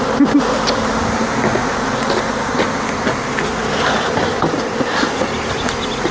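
Swarm of honeybees flying all around, a steady dense buzzing of many bees. Two brief loud blips about half a second in, with scattered small clicks.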